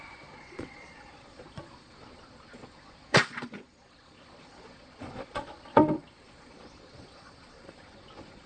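A sharp knock about three and a half seconds in, then a cluster of heavy knocks around six seconds in as a wooden log is dropped onto a rock floor.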